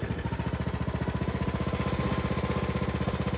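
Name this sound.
lawn tractor engine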